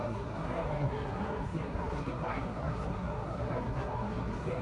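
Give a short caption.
Interior running noise of an SMRT C751B train at speed: a steady rumble of wheels on rail with light clatter.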